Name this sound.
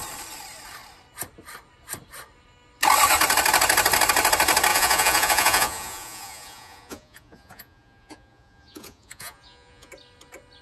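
car engine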